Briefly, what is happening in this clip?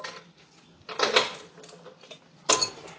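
Steel wrench clinking and scraping against spark plugs and the cylinder fittings of a Continental aircraft engine as the plugs are loosened and removed: irregular metallic clinks, a handful of them louder and ringing briefly.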